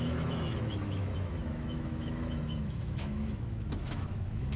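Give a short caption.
Side-by-side UTV engine running under load and revving up and down repeatedly as the throttle is worked on and off.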